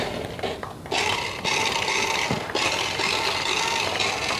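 Toy RC car's small electric motor and plastic gears whirring as the wheels are driven from the remote, in several spurts that stop and start.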